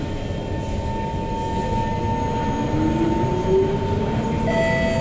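Inside an SMRT C151 train car pulling away from a station: a whine from the traction equipment rises steadily in pitch as the train accelerates, with several higher steady tones joining near the end, over the low rumble of the moving car.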